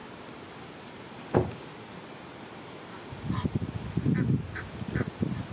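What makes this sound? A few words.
goose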